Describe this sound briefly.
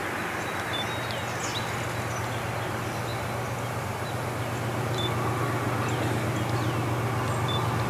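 Distant diesel freight locomotive approaching: a low steady drone that grows slowly louder, with birds chirping now and then.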